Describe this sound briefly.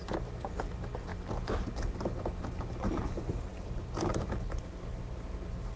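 Plastic clicks, taps and rustling as hands work a C5 Corvette sun visor and its wiring into the headliner mount: a scatter of sharp clicks, about seven, over a low steady hum.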